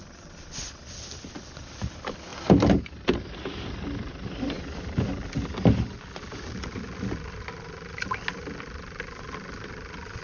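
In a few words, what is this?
fishing gear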